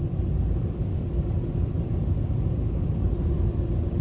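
Drive-through car wash drying blowers blasting air over the car, heard from inside the cabin as a loud, steady rumble with a faint steady hum.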